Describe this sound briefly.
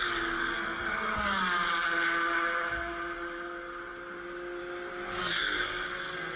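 Sports racing cars passing at speed on the front straight, three loud passes whose engine pitch falls as each goes by.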